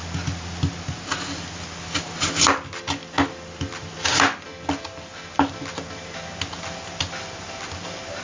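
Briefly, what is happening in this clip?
Kitchen knife cutting peeled taro (satoimo) into chunks on a cutting board: sharp, irregular knocks of the blade reaching the board.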